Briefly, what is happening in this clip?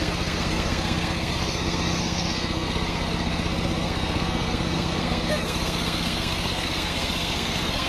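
Log band saw running steadily with a low motor hum as its blade cuts lengthwise through a teak log.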